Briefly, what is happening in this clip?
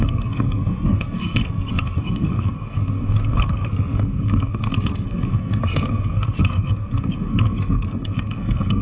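Yamaha TW200's single-cylinder four-stroke engine running steadily while the bike rides over a loose rocky dirt trail, with frequent short clicks and knocks from stones and the bike rattling.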